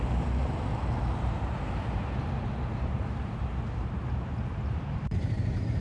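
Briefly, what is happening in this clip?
Steady road-traffic noise.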